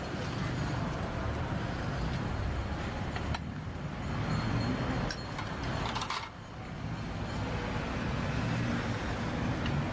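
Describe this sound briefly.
Street-food stall noise: a steady low rumble of road traffic, with occasional sharp clinks of metal spatulas and a ladle against the flat steel pad thai griddle pan.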